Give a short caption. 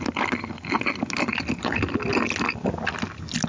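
Close-miked wet, sticky chewing of Jjapagetti black-bean-sauce noodles. Three loud noodle slurps break it.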